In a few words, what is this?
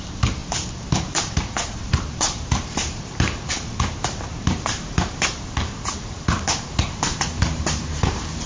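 football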